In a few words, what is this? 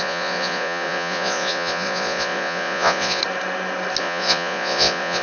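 heat sink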